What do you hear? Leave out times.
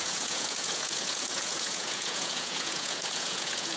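Hail mixed with rain falling on a wet wooden deck: a steady hiss of drops with many small, sharp ticks of pellets striking.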